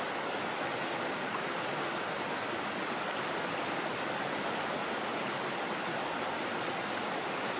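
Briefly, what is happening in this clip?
Steady rush of a flowing stream.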